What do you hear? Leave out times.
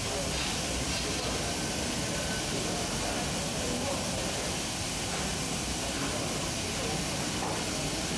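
A steady hiss, with scattered light clicks and knocks of hands working a small sampling valve and bottle, and faint voices in the background.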